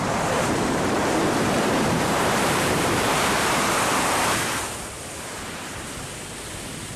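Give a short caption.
Wind rushing over the camera's microphone during a parachute descent under canopy.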